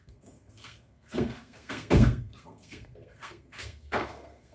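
Irregular knocks and clatters of kitchen containers and lids being handled on a stone counter, the loudest a deeper thud about two seconds in.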